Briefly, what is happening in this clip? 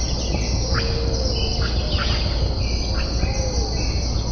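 Coastal ambience over a low steady rumble.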